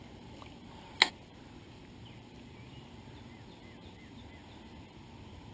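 A single sharp metallic click from a Shimano Sedona spinning reel, about a second in, over a steady low outdoor rumble. Faint short bird calls come in after it.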